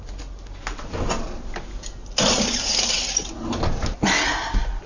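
A foil-lined roasting pan being put back into the oven: rattling and clicks of the oven door and rack, with a long scraping rush about halfway through and a shorter one near the end.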